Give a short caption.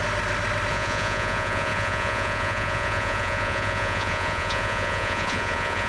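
Diesel engine of a New Holland farm tractor running steadily while it pulls a mobile center-pivot irrigation tower, growing gradually fainter as it moves off.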